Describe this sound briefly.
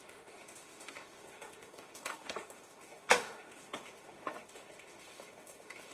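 Scattered light clicks and knocks of hard plastic toy pieces, a dinosaur figure and its nest base, being handled on a plastic high-chair tray.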